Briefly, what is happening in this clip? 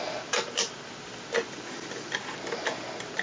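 Light metal clicks and taps from a screwdriver working the feed dog rock shaft pivot screw on a Singer 66 sewing machine's cast-iron bed.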